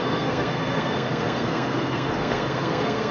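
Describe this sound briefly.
Steady mechanical hum and hiss of bowling alley room noise, with a constant high faint whine.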